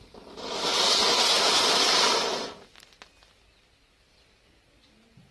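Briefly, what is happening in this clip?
Small Diwali firework spraying sparks with a loud hiss.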